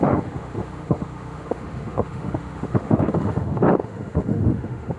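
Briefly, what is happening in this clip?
A motor vehicle's engine running steadily, with uneven wind noise on the microphone and scattered short knocks.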